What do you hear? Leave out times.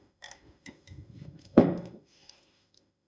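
Close-up eating sounds.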